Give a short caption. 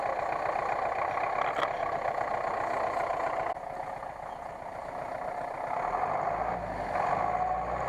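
GAZ-66 truck's engine running under load as the truck crawls through forest mud.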